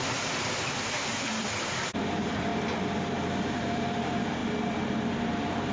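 John Deere demolition excavator's diesel engine running steadily, with a thin steady high whine over it. For about the first two seconds a loud even hiss lies on top, and it cuts off suddenly.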